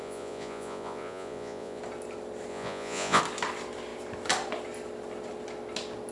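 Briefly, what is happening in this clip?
Bread dough being folded over and pressed down by hand on a baking mat.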